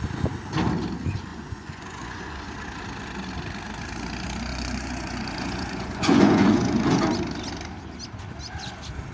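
Massey Ferguson 240 tractor's diesel engine running while it moves an empty trolley over sand. A louder, noisy surge lasting about a second comes around six seconds in.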